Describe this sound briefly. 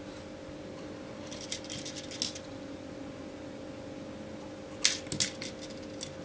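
Scattered light clicks and small metallic ticks as resistors and other small components with wire leads are handled and set onto a printed circuit board, in several brief clusters, over a steady faint hum.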